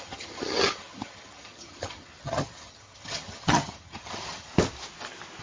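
Scattered scuffs, rustles and a few sharp knocks of a person moving over rock and handling gear in a small, wet sandstone cave.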